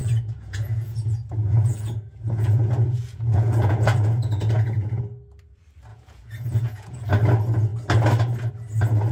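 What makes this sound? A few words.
washing machine drum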